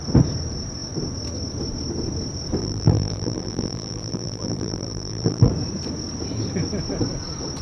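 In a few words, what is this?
fireworks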